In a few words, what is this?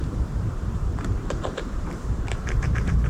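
clicks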